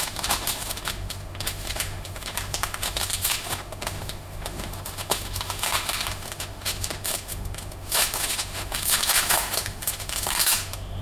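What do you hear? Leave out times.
Foil wrapper of a Panini Mosaic basketball card pack being torn open and crinkled in gloved hands: a run of irregular crackles and rustles.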